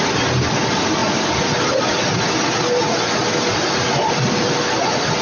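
Steady hiss of machinery running on a granite slab polishing line, with a faint high whine above it.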